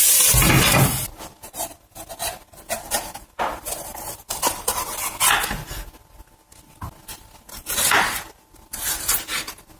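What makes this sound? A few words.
frying onion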